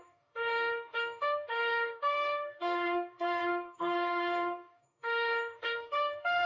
Leonardo Campus, LIVING SPACES, army orchester
Nordrhein-Westfalen, Deutschland, European Union